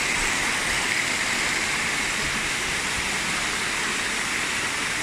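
Shallow, rocky stream running over stones and small cascades, a steady rush of water.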